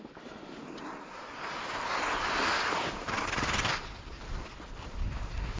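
Skis hissing and scraping over firm, wind-packed snow, with wind buffeting the microphone. The scraping builds from about two seconds in, is sharpest around three to four seconds, and the sound cuts off abruptly near the end.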